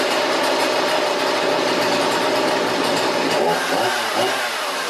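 Husqvarna 235 chainsaw's small two-stroke engine running steadily, then revved up and back down a few times in the last couple of seconds, while its carburetor is being tuned by ear.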